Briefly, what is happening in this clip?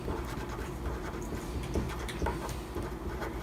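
Pen writing on paper: faint, irregular scratching strokes as words are handwritten, with a couple of sharper ticks.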